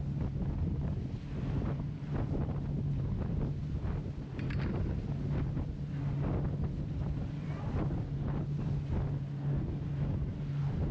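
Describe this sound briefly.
A charter fishing boat's engine running with a steady low hum, water rushing and splashing at the hull in repeated surges, and heavy wind buffeting the microphone.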